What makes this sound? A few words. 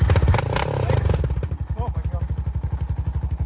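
ATV engine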